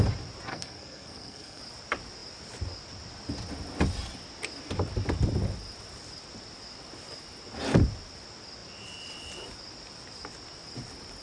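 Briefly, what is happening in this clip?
Cordless drill driving screws into wood.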